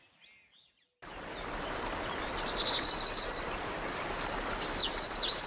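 Birds calling over a steady rushing noise that starts abruptly about half a second in. The calls include a rapid trill, and near the end several quick sweeping chirps. Faint chirps fade out before it starts.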